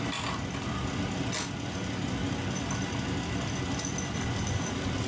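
A few light metal clicks and clinks as a motorcycle brake master cylinder and its clamp bracket are handled against the steel frame, over a steady low background hum.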